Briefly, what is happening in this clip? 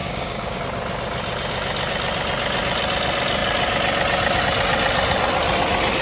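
John Deere 3038E compact tractor's three-cylinder diesel engine running steadily.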